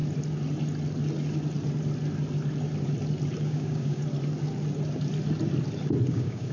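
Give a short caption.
Steady low electrical hum from the sound system under a haze of room noise.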